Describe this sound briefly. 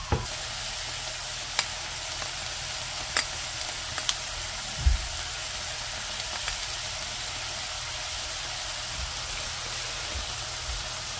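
Sliced shiitake mushrooms, onion and carrot sizzling steadily in a nonstick frying pan as a wooden spatula stirs and scrapes them, with scattered sharp taps of the spatula against the pan.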